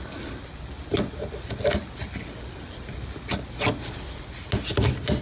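A handful of light, scattered clicks and taps of metal parts being handled and fitted together: the end plate with its ball bearing being seated onto the cylinder of an air impact wrench's vane motor.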